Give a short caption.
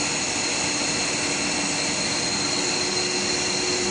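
HDPE silicon core pipe extrusion line running: a steady whir of the motors and water pumps on its vacuum cooling tanks, with several high, even whining tones over it.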